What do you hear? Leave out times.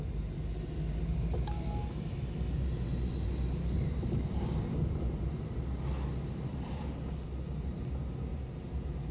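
Car driving, heard from inside the cabin: a steady drone of engine and tyre noise.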